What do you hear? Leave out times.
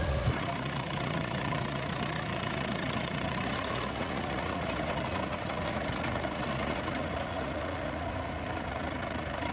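Belarus MTZ-82 tractor's four-cylinder diesel engine running steadily while ploughing.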